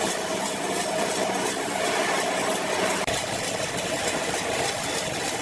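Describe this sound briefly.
Large horizontal band sawmill cutting lengthwise through a big log: the steady running of the machine and the hiss of the band blade in the wood.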